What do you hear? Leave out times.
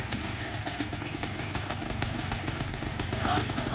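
Suzuki Satria 120 single-cylinder two-stroke engine idling steadily, with a fast, even pulsing and no revving.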